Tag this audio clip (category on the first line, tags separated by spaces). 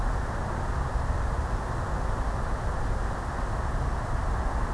Soundscapes > Nature
alice-holt-forest nature raspberry-pi